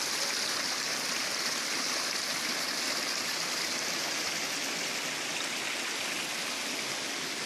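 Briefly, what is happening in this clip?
Water pouring from a spout into a stone channel and rushing along it, a steady splashing rush.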